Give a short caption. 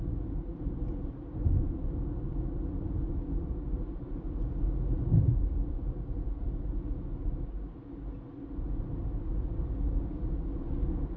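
Car driving along a road: a steady low rumble of tyres and engine.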